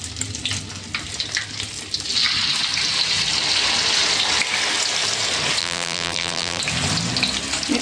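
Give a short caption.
Battered stuffed tofu deep-frying in a wok of hot oil.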